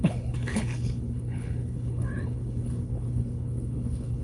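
A domestic cat gives one brief, faint meow about two seconds in, over a steady low hum, with a short tap just under a second in.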